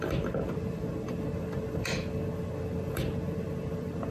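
Light clicks and taps of a screwdriver-style voltage tester's metal blade in a wall socket's contact and of fingers on its plastic handle. A few small clicks come at the start, then two sharper clicks about two and three seconds in, the first of them the loudest.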